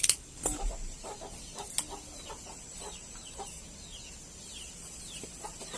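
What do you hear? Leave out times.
Chickens clucking.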